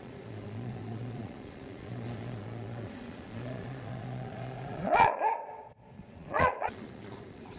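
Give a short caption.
Dog whining in a run of short, even-pitched whimpers.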